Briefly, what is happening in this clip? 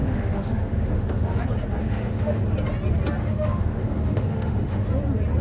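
Steady low drone of a river tour boat's engine, heard from inside the cabin, with people talking over it.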